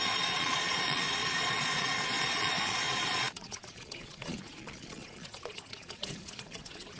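Small DC motor whining steadily as a toy drill rod churns into muddy, waterlogged sand. About three and a half seconds in it cuts off, giving way to a quieter trickle and splash of water with small drips.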